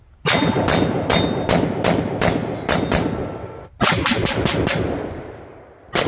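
Budget polymer AR-15 rifle firing semi-automatic shots of steel-case ammunition: a quick string of about eight, a brief pause, about five faster, then a single last shot whose report trails off. The rifle cycles each round and the last shot empties the magazine, locking the bolt back.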